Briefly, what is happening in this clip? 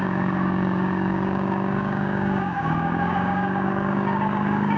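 Back-to-back burnouts: engines held at high revs while the rear tyres spin and squeal. First a car.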